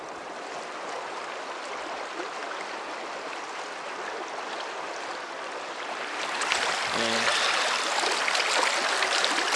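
River water rushing over a shallow, rocky stretch: a steady wash that grows louder and more splashy about six and a half seconds in.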